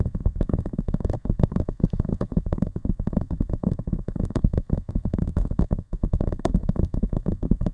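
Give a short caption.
Fingertips tapping fast on the silicone ears of a binaural microphone: a dense, unbroken patter of dull, low thuds.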